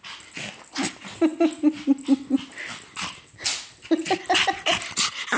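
Japanese Chin whimpering in excitement at greeting its owner: two runs of quick, stuttering whimpers, the first about one and a half seconds in and the second about four seconds in, among short scuffling noises.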